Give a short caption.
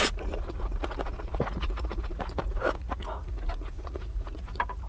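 A person eating tonkotsu ramen with chashu and egg: chewing and small utensil clicks.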